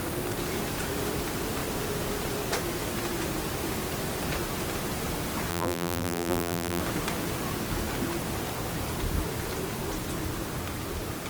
thunderstorm in the distance, rain hits the tarp and stops
the city, the country & me: june 29, 2011